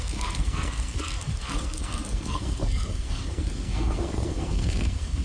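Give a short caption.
Rural outdoor ambience.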